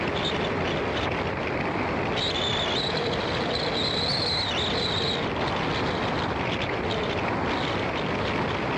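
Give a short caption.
A car driving along a road: steady engine and tyre noise.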